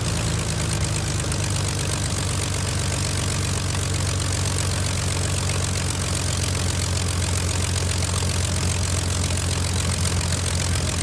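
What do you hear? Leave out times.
Rolls-Royce Merlin 22 V12 aero engine ground-running with its propeller turning, first at a steady idle.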